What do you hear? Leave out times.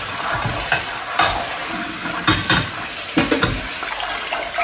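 Tap water running steadily onto pomegranate seeds in a stainless steel colander in the sink while hands stir the seeds to rinse off the pulp.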